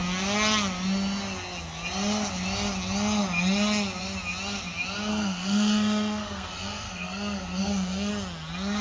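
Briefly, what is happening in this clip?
Electric RC aerobatic plane's motor and propeller whining.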